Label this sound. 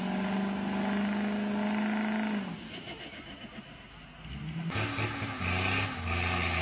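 truck engine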